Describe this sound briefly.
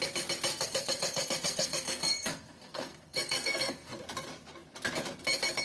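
GBN 210TL hydraulic rock breaker hammering its chisel into rock.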